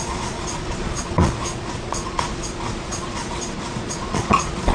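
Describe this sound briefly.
Scattered light clicks, taps and scraping of hand-tool work on a foam RC model plane wing.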